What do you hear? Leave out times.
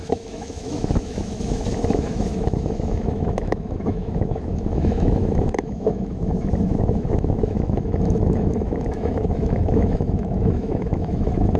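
Wind buffeting and rumble on a camera microphone carried on a mountain bike riding a rough dirt trail, with scattered knocks and rattles as the bike goes over bumps.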